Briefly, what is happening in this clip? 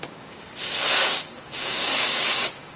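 Airbrush spraying paint in short trigger bursts.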